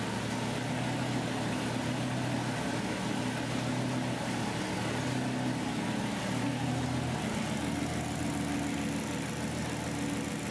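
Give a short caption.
Golen 4.6-litre Jeep stroker inline-six running on an engine dyno, holding a steady speed.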